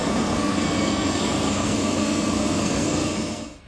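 Semi truck's diesel engine running with a steady low drone, fading out near the end.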